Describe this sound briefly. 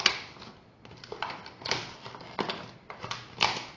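Thin clear plastic Easter egg mould crackling and crinkling in irregular bursts as it is flexed and peeled away from a set white-chocolate shell.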